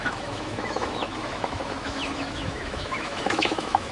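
Ducklings peeping, a scatter of short, high falling chirps, with a few light clicks and taps among them.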